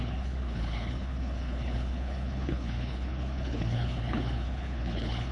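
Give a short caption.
Kubota tractor's diesel engine running steadily as the tractor works through deep wet mud.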